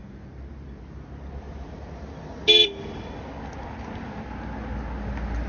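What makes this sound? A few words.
car horn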